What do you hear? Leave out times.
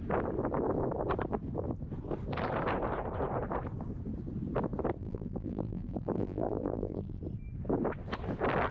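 Strong wind buffeting the microphone, with a steady low rumble that surges in irregular gusts.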